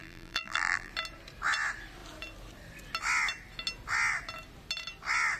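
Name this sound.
crow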